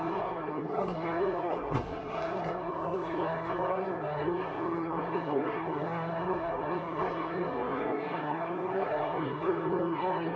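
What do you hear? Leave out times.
Church bells ringing on and on, several bells overlapping, ringing in the new year.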